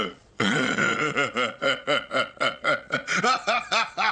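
A man laughing hard: a short burst, a brief pause, then from about half a second in an unbroken string of rhythmic 'ha-ha-ha' pulses, about four a second.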